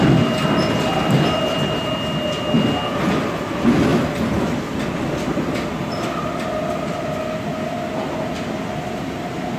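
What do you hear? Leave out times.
Light rail car running along the track, heard from inside the car.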